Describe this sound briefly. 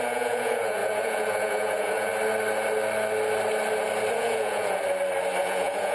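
Quadcopter's electric motors and propellers whirring, loud and steady, heard from the camera on board the drone. The pitch dips and rises several times as the motor speed changes.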